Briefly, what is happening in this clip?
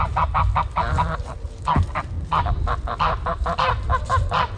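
Sebastopol geese honking.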